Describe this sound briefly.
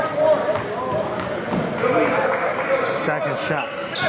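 Crowd and players' voices chattering in a large, echoing gymnasium, with a basketball bouncing on the hardwood floor now and then.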